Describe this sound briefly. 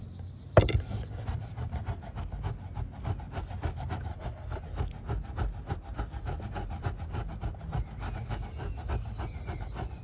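Rapid, continuous rasping strokes, something scraped hard against a rough or wooden surface.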